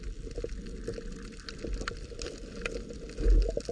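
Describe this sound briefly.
Water sloshing and gurgling.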